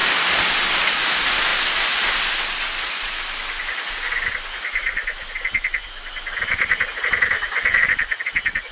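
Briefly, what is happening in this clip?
Nature field recording played back from cassette tape.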